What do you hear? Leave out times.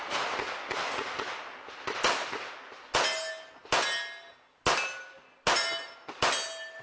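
Rapid strings of 9 mm pistol shots from a Smith & Wesson M&P9 Pro.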